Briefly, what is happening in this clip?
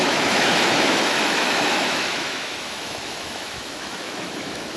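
Small waves breaking and washing up a sand beach at the water's edge.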